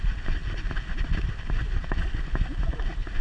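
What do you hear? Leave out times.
Steady low rumble of wind and handling noise on a GoPro strapped to a moving dog's back, with scattered light clicks and ticks throughout.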